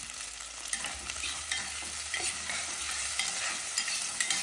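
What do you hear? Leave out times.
Chopped tomato, onion and garlic sizzling in hot oil in a stainless steel pot while being sautéed, with a metal spoon or fork stirring and scraping and frequent clicks of the utensil against the pot.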